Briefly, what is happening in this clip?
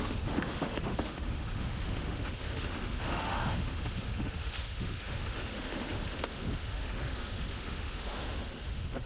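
Wind buffeting the microphone of a rider moving along a dirt trail, a steady rumble with scattered clicks and rattles from the bike on rough ground.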